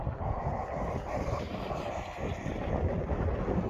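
Storm wind buffeting the microphone in gusts over the steady rumble of a Boeing 777's jet engines on the runway after landing.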